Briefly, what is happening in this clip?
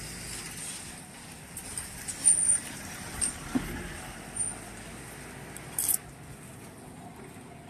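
Road traffic moving over a level crossing: a steady low rumble of vehicle engines and tyres.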